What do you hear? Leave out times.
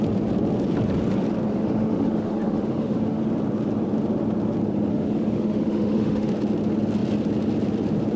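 Steady car road noise heard inside the cabin: engine and tyres on a wet highway.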